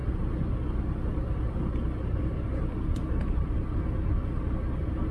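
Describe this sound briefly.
A vehicle engine idling steadily, a low rumble with a few brief louder low bumps.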